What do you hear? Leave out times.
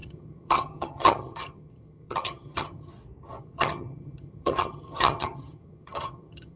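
Adjustable wrench clicking and clinking against a nut and threaded bolt on a blower motor bracket as it is turned a little at a time and refitted, setting tension on the blower belts.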